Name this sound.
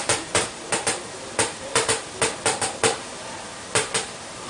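tapping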